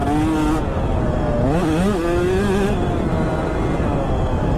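KTM 150 SX two-stroke motocross engine pulling steadily in third gear, easing off about a second in. It revs up sharply near two seconds and holds briefly, then comes off the throttle, leaving a rushing noise until it picks up again at the very end.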